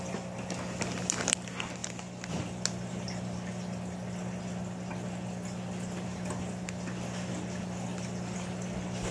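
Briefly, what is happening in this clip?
Aquarium filter running with a steady low hum and a faint bubbling, trickling water sound.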